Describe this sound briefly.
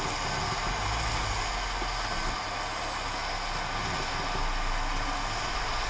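Engine running steadily, as of the John Deere tractor working a seed drill or the idling car it is watched from.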